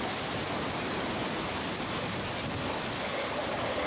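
Hurricane wind and rain: a loud, steady rushing noise with no letup.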